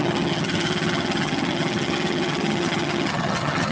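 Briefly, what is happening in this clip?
Small vintage stationary engines running steadily with a rapid, even firing beat.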